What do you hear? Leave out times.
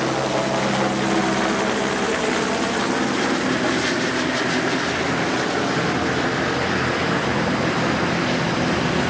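Turbine helicopters, chiefly Bell 206B-3 JetRangers, running on the ground with rotors turning, a steady loud blend of blade beat and turbine whine.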